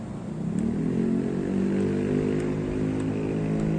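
A motor vehicle's engine close by. It grows louder and rises a little in pitch about half a second in, then holds a steady note.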